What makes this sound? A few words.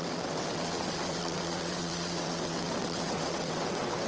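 boat engine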